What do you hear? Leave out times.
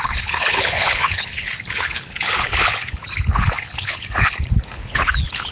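Water splashing and sloshing in a flooded field furrow, with a steady low rumble of wind on the microphone.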